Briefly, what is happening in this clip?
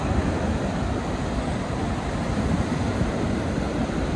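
Steady rush of ocean surf and wind, with wind buffeting the microphone.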